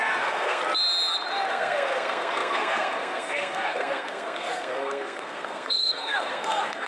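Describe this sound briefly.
Arena crowd and coaches shouting over one another during a wrestling bout, a dense mix of many voices. A referee's whistle blows briefly a few times.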